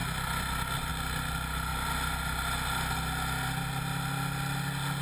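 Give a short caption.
Buell 1125R's 1125 cc V-twin engine pulling hard at track speed. Its pitch holds mostly steady.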